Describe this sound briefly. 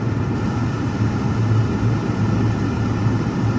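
Steady low road and engine noise heard inside the cabin of a moving car.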